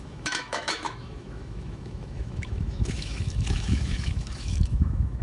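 Water poured from a bucket into an aluminium cooking pot of seasoned raw chicken, splashing for about two seconds from about two and a half seconds in: the little water added to boil the chicken. A few sharp knocks come about half a second in.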